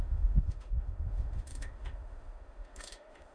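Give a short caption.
Socket wrench working a stubborn 21 mm caliper bracket bolt on a car's front brake.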